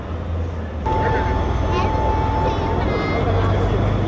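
Outdoor street ambience: a steady low rumble with faint background voices, and a thin steady tone lasting about two seconds from about a second in.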